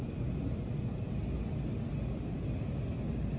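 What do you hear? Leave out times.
Steady rumble of a WMATA Breda 2000-series Metrorail car running on the rails, heard from inside the car.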